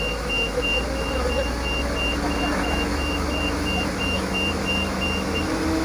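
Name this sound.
vehicle horn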